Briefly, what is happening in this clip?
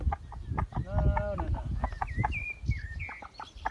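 Young Wyandotte chickens clucking and calling on and off.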